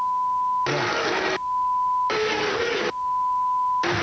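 Broadcast censor bleep: a steady tone near 1 kHz sounding three times, each lasting most of a second, blanking out words. Short stretches of studio noise with voices break through between the bleeps.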